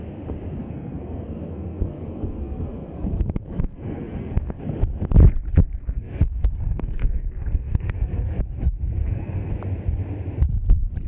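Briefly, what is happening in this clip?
Whitewater rushing steadily through small rapids inside the river tunnel.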